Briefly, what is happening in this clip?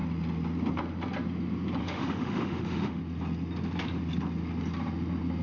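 A Bobcat 331 mini excavator's diesel engine runs steadily while its bucket crushes an old camper trailer. Clusters of cracking and splintering wood and crumpling sheet metal sound over the engine hum as the trailer's frame and skin cave in.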